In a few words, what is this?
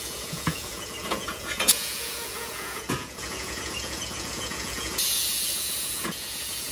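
compressed air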